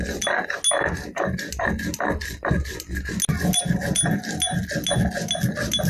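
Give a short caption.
Stone roller (nora) rubbing and scraping back and forth over a flat grinding stone (shil), grinding dry spices into powder in quick repeated strokes.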